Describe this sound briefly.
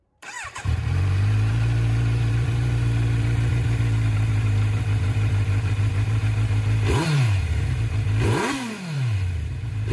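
Kawasaki Z900 inline-four idling through an Arrow Pro Race titanium slip-on exhaust with its dB-killer insert still fitted.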